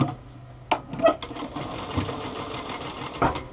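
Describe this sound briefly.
Zoje ZJ9703AR industrial lockstitch sewing machine stitching in short stop-and-start runs, with several sharp clacks among the stitching.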